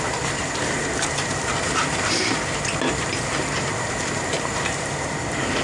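A thick cola-and-marshmallow soup simmering in a pan on a gas stove with a steady low hiss, while a metal spoon stirs it, scraping softly and clicking against the pan twice around two and a half seconds in, the second click sharp.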